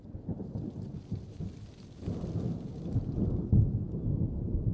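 Flat paintbrush dabbing and scrubbing acrylic paint onto a stretched canvas close to the microphone: uneven low thumps and rustling, with a brief brushing hiss in the middle and one sharper knock a little past three seconds in.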